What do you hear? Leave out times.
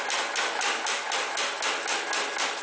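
Silicon STA high-speed punching press stamping teeth into band saw blade steel strip: a rapid, even train of sharp metallic punch strokes.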